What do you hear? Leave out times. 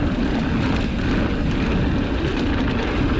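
Wind rumbling over an action camera's microphone while a mountain bike rolls fast down dry dirt singletrack, its tyres crunching and rattling on the trail. The noise is steady.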